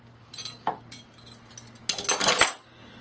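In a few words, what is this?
hand tools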